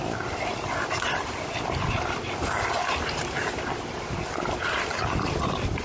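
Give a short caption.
Two English bulldogs play-fighting and mouthing each other, with heavy breathing and snuffling.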